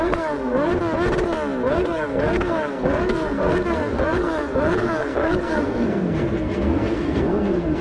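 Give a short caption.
Superbike engines being revved over and over in quick throttle blips, each rev rising and falling in pitch.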